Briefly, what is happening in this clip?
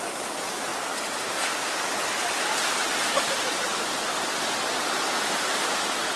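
Ocean surf on a beach.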